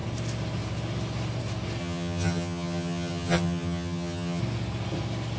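Steady low room hum, with two faint short sounds about two and a half and three and a half seconds in.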